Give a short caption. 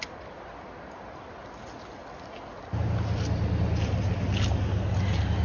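Steady rush of a flowing river.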